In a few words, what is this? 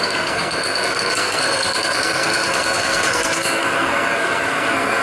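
lathe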